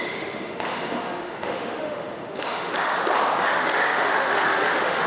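Badminton rackets striking a shuttlecock during a rally: sharp cracks about once a second. Near the middle a louder swell of crowd noise rises and lasts about two seconds once the point ends.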